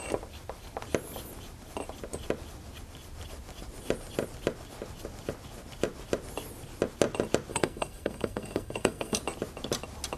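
Irregular light metallic clicks and taps as the FX Wildcat's rear tube adapter is unscrewed by hand from the rifle's action. The clicks come thicker toward the end.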